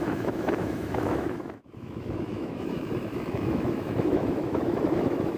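Wind rushing over the microphone of a moving motorcycle, mixed with the motorcycle's engine and road noise. The sound cuts out briefly about one and a half seconds in, then resumes as before.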